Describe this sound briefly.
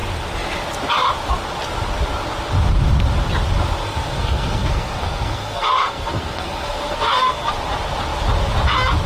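Hmong black-meat chickens calling.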